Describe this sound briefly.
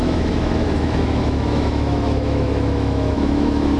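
ATV engine running steadily under way.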